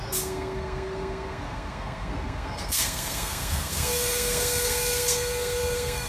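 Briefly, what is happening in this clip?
Tangara train's passenger doors opening at a platform: a click and a short tone.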